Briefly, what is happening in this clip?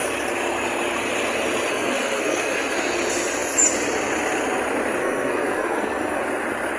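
Heavy diesel trucks and road-paving machines running steadily, a constant engine noise, with two brief sharp sounds.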